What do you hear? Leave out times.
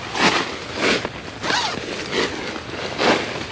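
Tent zipper pulled along a nylon side vent panel in a run of short rasping strokes as the panel is unzipped and lowered.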